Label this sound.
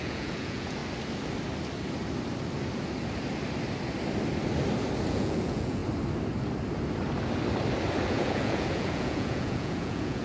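ocean waves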